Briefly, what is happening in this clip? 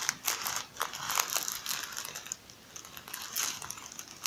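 Hands squeezing and kneading a clear plastic star-shaped squishy filled with tiny foam beads.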